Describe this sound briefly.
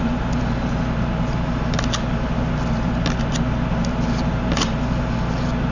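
Trading cards being flipped and sorted by hand, with light clicks.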